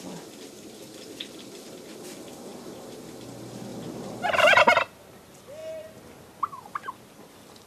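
A domestic turkey tom gobbles once about four and a half seconds in: a loud, rattling call about half a second long. A few faint short calls follow it.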